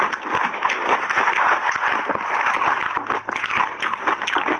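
Crunchy shaved ice being chewed in big mouthfuls: a dense, continuous run of crisp crackles and crunches.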